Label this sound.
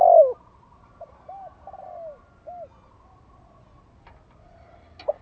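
spotted dove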